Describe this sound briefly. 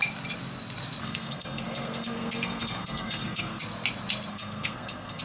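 Metal hand tool clicking and clinking on the pipe fittings at the base of a hand water pump.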